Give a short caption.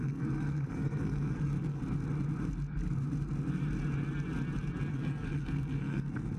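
Wind rushing over the microphone of a camera mounted on a road bike moving at speed, a steady low rumble with tyre noise from the road.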